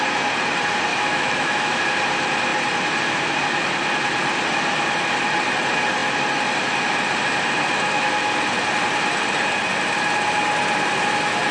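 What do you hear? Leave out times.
Birlikflex Firtina 6-1300 six-colour stack-type flexo printing press running at speed, its servo-driven print groups and film web making a steady, loud machine noise with a constant high whine.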